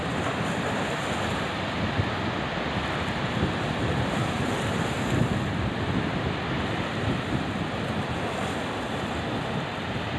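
Rough, storm-driven surf breaking steadily along the shore, with strong wind buffeting the microphone.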